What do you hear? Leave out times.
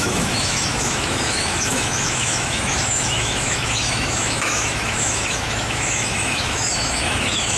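Outdoor ambience of small birds chirping continuously and high-pitched, over a faint low steady hum, with a few sharp ticks scattered through.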